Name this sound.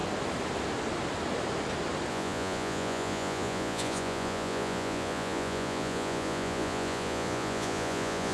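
background noise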